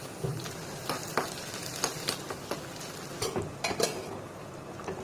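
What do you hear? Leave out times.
Sliced ginger and green chillies sizzling in hot ghee for a tadka, with a steady hiss and a metal spoon clicking against the pan as it is stirred.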